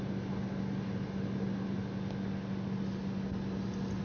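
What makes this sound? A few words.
machine hum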